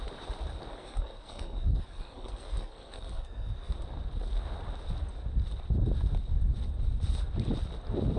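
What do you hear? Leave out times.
Wind buffeting the camera microphone, with dry prairie grass rustling and swishing against the walker as he pushes through it on foot.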